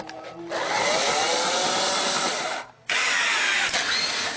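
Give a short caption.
A loud electric motor, like a power tool or appliance, running in two long runs.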